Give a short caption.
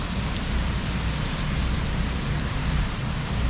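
Heavy tropical-storm rain pouring steadily onto a pool and its screened patio, with scattered drop ticks over a constant low rumble of wind.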